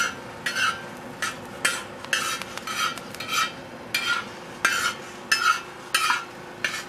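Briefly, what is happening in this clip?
A slotted spoon scraping rhythmically across a steel disco cooker, stirring raw green coffee beans that are being roasted.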